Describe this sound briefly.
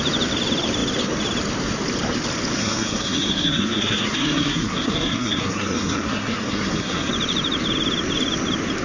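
Outdoor ambience: a steady low rumble of background noise.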